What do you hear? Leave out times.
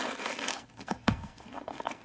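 Packing tape on a cardboard box being poked through and torn off as the flap is pulled open. Short scrapes.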